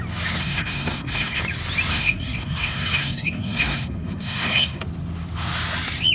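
A rag wiping back and forth over the cigarette-tar-coated paper schematic glued inside a console stereo cabinet, making about six rubbing strokes.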